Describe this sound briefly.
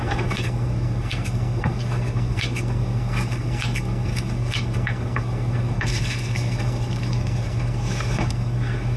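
Kitchen food-prep sounds.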